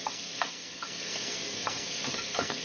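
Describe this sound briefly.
Steak and vegetables for fajitas sizzling steadily in a hot skillet, while a spoon stirs them, with irregular clicks and scrapes of the spoon against the pan.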